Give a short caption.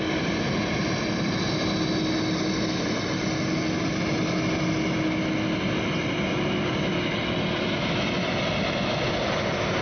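The four jet engines of a Boeing 747-400 air tanker running at taxi power as the airliner taxis past: a steady jet noise with high whining tones.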